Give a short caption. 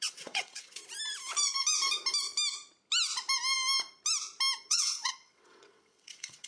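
Rubber squeaky ball toy being squeezed over and over, in three quick runs of rapid, high squeaks.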